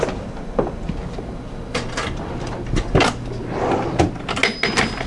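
Rummaging in a desk drawer: scattered clicks and knocks of things being moved about, busier and louder in the last two seconds.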